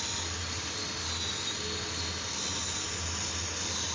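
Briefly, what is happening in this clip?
Miniature diesel OHV engine model running steadily: a continuous mechanical whirring buzz over a low hum, with no change in speed.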